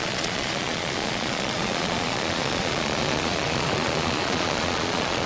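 Shallow creek water running over rocks: a steady, even hiss with no separate events.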